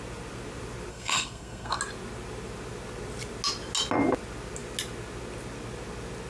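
Glass jam jar and metal spoon being handled: a few sharp separate clinks and knocks of glass and metal. The loudest comes about a second in, then a quick cluster near the middle as the spoon goes into the jar.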